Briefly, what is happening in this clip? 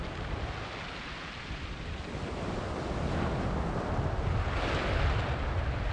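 Sea waves breaking and washing up and back over a pebble shingle beach.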